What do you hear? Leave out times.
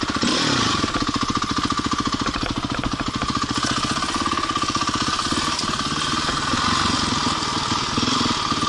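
Honda CRF450R's single-cylinder four-stroke engine running as the bike is ridden along a trail, heard from a helmet camera with wind noise over the microphone.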